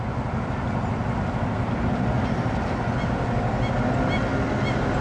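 Low, steady rumble of city street traffic, a heavy vehicle's engine growing slowly louder as it approaches. A few faint, short high chirps come in from about three seconds in.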